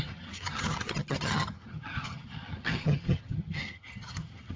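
Scraping and shuffling of a person crawling on his belly over sand and grit through a narrow gap under rock, with heavy breathing and two short strained grunts of effort about three seconds in.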